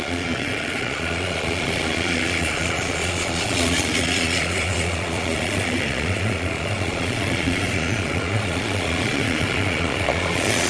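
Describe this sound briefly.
Double-deck regional express train passing close by, its wheels rumbling on the rails.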